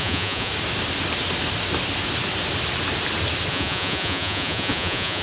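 Steady rain, an even hiss without break, with a few faint ticks in it.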